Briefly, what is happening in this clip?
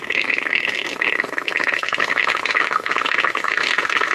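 Air blown through a straw into a cup of soapy paint mixture (paint, dish soap and water), giving a steady crackling, fizzing bubbling as a mound of foam builds over the cup.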